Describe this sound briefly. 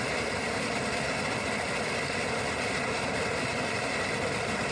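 Sand-and-water slurry gushing steadily from a sand pump's discharge pipe and splashing into the flooded, sand-filled plot: a constant rushing noise.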